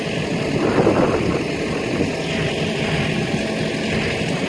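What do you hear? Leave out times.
Tractor diesel engine running steadily, powering the hydraulics that raise a tipper trailer's body.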